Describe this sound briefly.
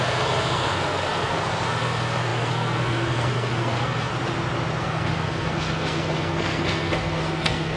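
Diesel-hauled freight train passing.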